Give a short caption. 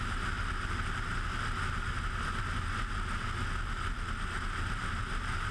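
Bushcaddy ultralight floatplane's engine and propeller running at a steady drone in flight, with air rushing past the camera mounted outside under the wing.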